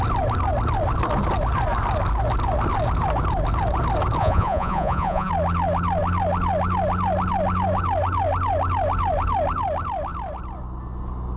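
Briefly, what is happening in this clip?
A siren in rapid yelp mode.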